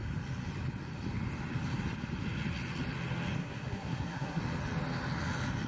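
Boeing 737 MAX 8's CFM LEAP-1B turbofans running at low taxi power: a steady rumble with a fainter whine above it that grows slightly stronger near the end.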